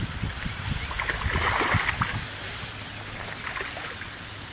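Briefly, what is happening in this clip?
A hooked bass thrashing and splashing at the water's surface in several separate bursts while being played on the line.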